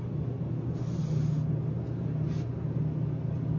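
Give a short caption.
Open soda vending machine running with a steady low hum, with a few light clicks and knocks as aluminium cans are handled in the column.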